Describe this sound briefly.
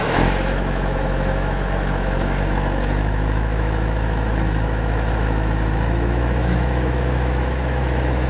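An engine idling steadily with a low hum.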